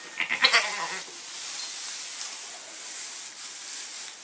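A goat bleats briefly about half a second in, then straw bedding rustles steadily as hands move through it around the newborn kids.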